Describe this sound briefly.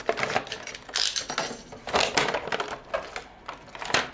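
Clear plastic blister tray and plastic bag crinkling and crackling in irregular bursts as they are pulled open by hand to free a small figure.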